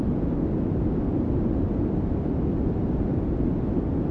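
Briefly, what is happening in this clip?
Steady, even low rushing noise with no breaks, changes or separate events: a calming background noise track.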